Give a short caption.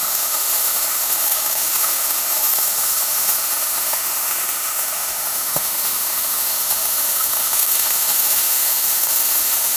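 Chicken liver and onions sizzling and spattering in hot oil in a nonstick wok, with a wooden spatula stirring them now and then. Under the steady sizzle runs a faint steady hum.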